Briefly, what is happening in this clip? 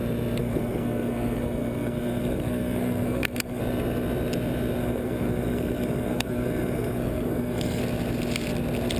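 Can-Am 1000 XT ATV on snow tracks running at a steady cruise, its Rotax V-twin engine droning evenly over the noise of the tracks.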